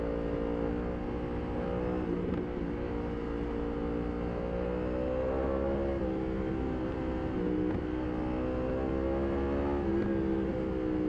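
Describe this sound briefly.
2020 Yamaha MT-10 SP's crossplane inline-four through an Akrapovic exhaust.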